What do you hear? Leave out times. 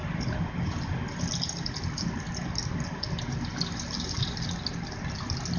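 Battered chicken wings deep-frying in hot oil at 350 degrees in a deep-fryer basket: a steady sizzle.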